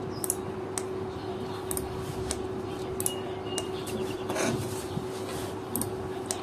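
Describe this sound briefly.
Sharp separate clicks of a 12 V single-channel relay module's blue sugar-cube relay switching on and off as the button of its RF remote is pressed again and again.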